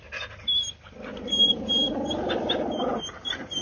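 A dog growling, a rough low rumble lasting about two seconds from about a second in, with short high squeaks scattered through it.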